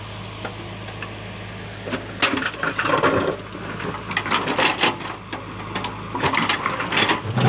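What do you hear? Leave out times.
JCB backhoe loader's diesel engine running steadily while its backhoe bucket digs into rocky soil, with several bursts of stones scraping and clattering against the steel bucket.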